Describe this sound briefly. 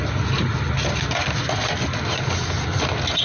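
A paper envelope rustling and a few light clicks and taps of a thin sheet-metal mailbox as the envelope is slid into it, over a steady low rumble.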